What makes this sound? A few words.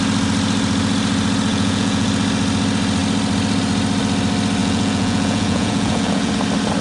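engine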